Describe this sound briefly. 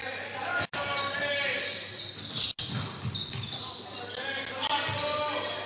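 Basketball bouncing on a hardwood court during live play, with repeated short knocks of the ball in a large gym hall, amid players' and spectators' voices.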